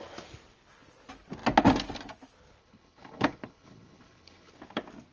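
Plastic clicks and knocks from a Ford Mondeo Mk3 glovebox as its catches are released and it is slid outwards. The loudest cluster of knocks comes about one and a half seconds in, and another sharp knock follows about a second and a half later.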